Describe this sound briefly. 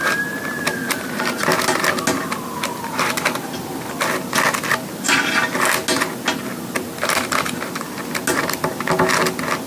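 Pocket Geranium twisty puzzle's plastic discs being turned by hand through a sequence of moves: an irregular run of small clicks and rattles as the pieces slide and snap into place.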